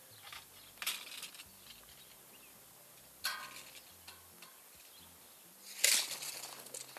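Occasional light knocks and scuffs of outdoor handling and footsteps, the loudest a short scrape about five and a half seconds in.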